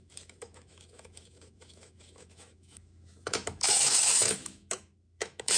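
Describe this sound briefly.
Light metal clicks and taps as a steel bracket and bolts are handled and fitted against a car's inner fender, over a faint steady hum.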